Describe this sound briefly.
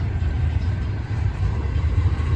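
Long intermodal container freight train rolling past: a steady low rumble of the cars on the rails.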